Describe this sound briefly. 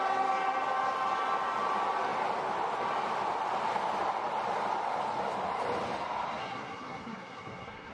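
CC206 diesel-electric locomotive and its passenger train passing through the station without stopping.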